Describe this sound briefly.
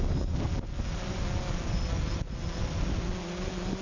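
DJI Phantom quadcopter's electric motors and propellers whining, heard from the camera mounted on the drone, the pitch wavering up and down as the throttle changes.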